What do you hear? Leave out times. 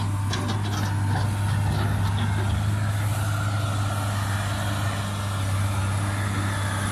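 Kobelco crawler excavator's diesel engine running steadily while it digs a drainage channel in wet soil.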